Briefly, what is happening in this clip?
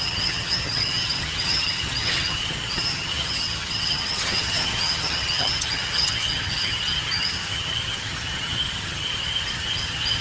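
Outdoor ambience: a steady low rumble.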